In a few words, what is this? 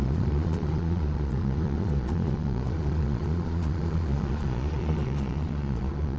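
car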